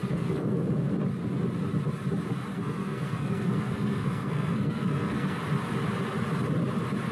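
Engine running steadily with a low rumble, most likely the diesel engine of the crane holding the cylinder on its slings.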